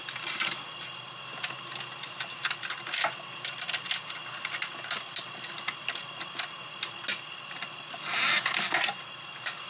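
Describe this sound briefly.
Removable body panels of a 1/18 scale Smart Fortwo model being fitted back on by hand: scattered light clicks and snaps as the panel clips seat, with a few short stretches of rubbing and scraping. One sharper snap late on is the loudest.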